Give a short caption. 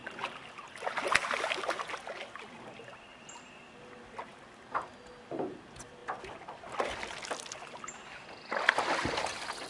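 Water splashing and sloshing in irregular bursts beside a small boat as a hooked catfish is hauled in on a trotline, with a few sharp knocks.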